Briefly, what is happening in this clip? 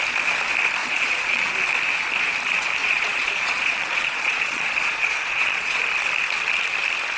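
Large audience applauding, a dense steady clapping that holds at an even level throughout.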